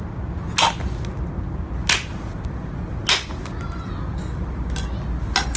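A knife chopping down onto pumpkin chunks on concrete: three sharp strikes about a second and a quarter apart, then a few lighter clicks near the end.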